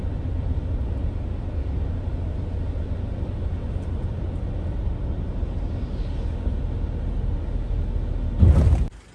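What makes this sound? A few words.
road traffic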